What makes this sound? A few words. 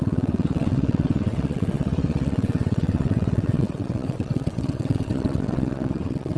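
motorcycle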